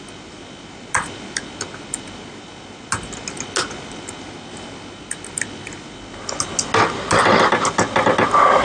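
Computer keyboard being typed on: a few separate keystrokes spread out, then a quick flurry of keystrokes near the end.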